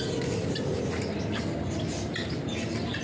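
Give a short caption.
Small aviary birds chirping and calling. A few sharp clicks come as a wire cage's hook latch is worked by hand.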